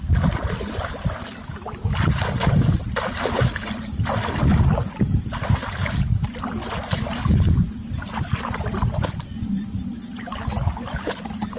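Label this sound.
wading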